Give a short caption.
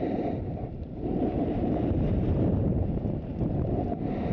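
Wind buffeting an action camera's microphone while riding downhill on snow.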